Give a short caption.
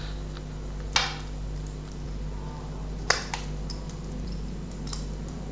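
A few light clinks and clicks of small metal tools and parts being handled, among them an Allen key picked up off the table, over a steady low electrical hum.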